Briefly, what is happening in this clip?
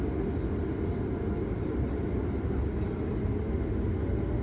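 Cabin noise of a Bombardier Dash 8 Q400 rolling on the ground after landing: a steady, loud drone from its Pratt & Whitney PW150A turboprops and propellers, mixed with rumble from the main landing gear wheels on the concrete.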